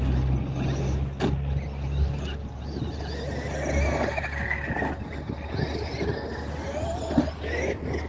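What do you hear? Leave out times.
Traxxas X-Maxx electric RC monster trucks running on a dirt track, their brushless motors whining up and down in pitch as they speed up and slow down.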